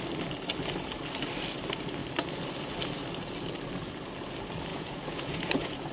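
Bicycle tyres rolling over a wet gravel lane: a faint, steady crackling hiss with a few scattered small ticks.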